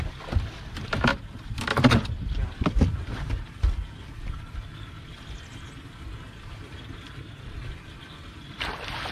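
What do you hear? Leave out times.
Knocks and thumps on a bass boat's deck as an angler moves forward and kneels with a landing net.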